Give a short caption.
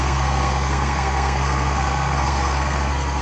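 Gardner 6LXB six-cylinder diesel of a 1980 Bristol VRT double-decker bus running at steady road speed, heard from inside the bus as a loud, steady low drone.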